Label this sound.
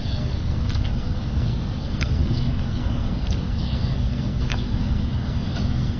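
eating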